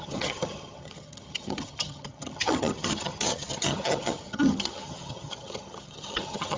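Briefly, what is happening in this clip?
Plastic vapour-barrier film and adhesive sealing tape rustling and crinkling as hands press and smooth strips of tape around a plastic pipe, with irregular scrapes and rubs, some louder than others.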